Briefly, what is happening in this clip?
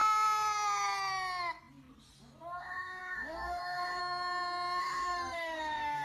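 A cat yowling in two long, drawn-out calls.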